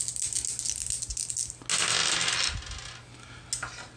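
Three dice shaken and rattling in a hand, then thrown onto a tabletop game board, clattering for under a second about halfway through before they settle.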